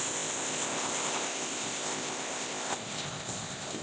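Heavy rain falling on a wet street, a steady hiss; about three seconds in the sound changes abruptly and drops a little.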